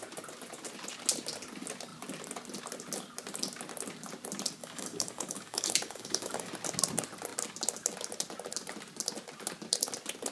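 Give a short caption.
Water from a leak dripping and pattering in many quick, irregular drips.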